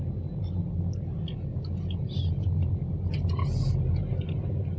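Steady low road rumble heard inside a moving car's cabin, with faint scattered clicks and ticks.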